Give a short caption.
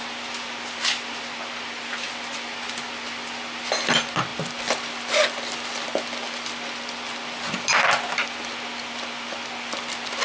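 Scattered knocks and clinks of a leather bag, its metal hardware and tools being handled on a wooden workbench.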